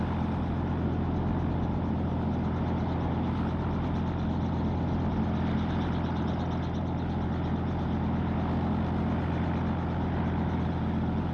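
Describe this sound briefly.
Robinson R44 Clipper II helicopter running on the ground with its rotors turning during pre-flight checks: its Lycoming IO-540 six-cylinder engine and rotors make a loud, steady drone that does not change.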